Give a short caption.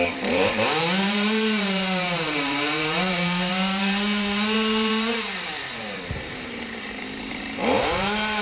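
Chainsaw cutting into a horse chestnut tree, revving hard in three long spells with its pitch sagging and climbing as it works. Between spells it drops to a lower, quieter run.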